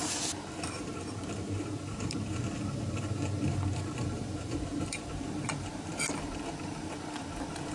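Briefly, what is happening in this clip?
Metal tweezers handling small diecast model-car wheels in a clear cup, giving scattered sharp little clicks and taps, about eight of them at uneven intervals.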